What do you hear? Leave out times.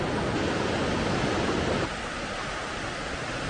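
Flowing water rushing steadily.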